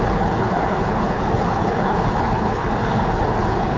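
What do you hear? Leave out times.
Steady road and engine noise inside a car's cabin while driving at speed on an open road, mostly tyre rumble and wind with no change in engine pitch.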